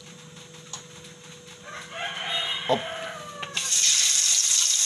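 A rooster crows in the background about two seconds in. Near the end, spice paste dropped into hot oil in a wok starts sizzling loudly.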